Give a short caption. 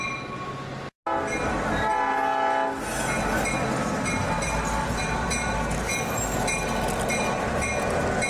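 Diesel locomotive approaching and crossing a road.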